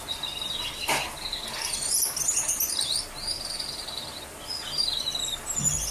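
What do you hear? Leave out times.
Red-headed male Gouldian finch singing: several bouts of soft, high, buzzy warbling notes mixed with short clicks.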